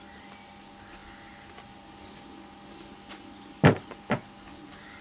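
Two sharp knocks about half a second apart, the first louder, over a steady electrical hum.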